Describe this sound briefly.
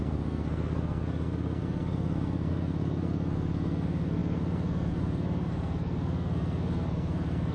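Kawasaki Vulcan Voyager VN1700's V-twin engine running steadily under way, heard from the rider's seat as a constant low drone mixed with road and wind noise.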